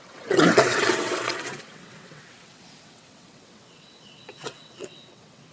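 RIDaDOO dog waste disposal unit flushing: a click, then about a second of water rushing down through the funnel's drain, much like a toilet flush. A few small clicks follow near the end as the side T-handle is worked.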